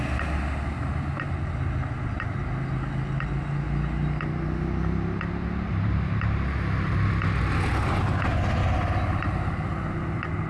Kijkduin, Laan van Meerdervoort, red light on a huge boulevard.
Den Haag, Netherlands